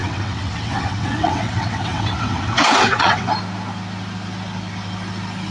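Case backhoe loader's diesel engine running steadily at low revs while the backhoe arm works. About halfway through comes a sudden loud rush of noise lasting about half a second, the loudest sound here.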